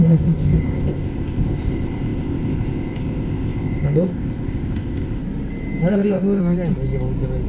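Car engine and road noise heard from inside the cabin as a steady low rumble.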